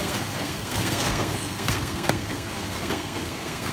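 An automatic box packing and cellophane overwrapping machine line running: a steady mechanical hum overlaid with irregular clicks and clatter from its moving parts.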